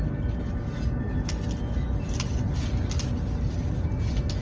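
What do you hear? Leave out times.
Toy poodle chewing and tugging at the twigs of a small conifer: irregular sharp snaps and crunches, bunched in two spells, over a steady low rumble of wind.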